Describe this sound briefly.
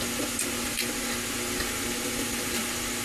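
Eating sounds: scattered sharp clicks and mouth noises from chewing grilled barbecue and handling bamboo skewers.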